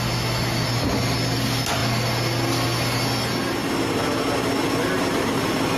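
Steady hum and fan rush of equipment and ventilation in a mechanical room, with one sharp click about one and a half seconds in. The humming tone drops out about three and a half seconds in, leaving the fan-like rush.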